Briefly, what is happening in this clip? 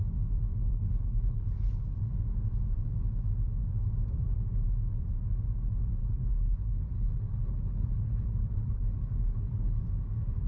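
Road noise inside a moving car's cabin: a steady low rumble of engine and tyres at an even level.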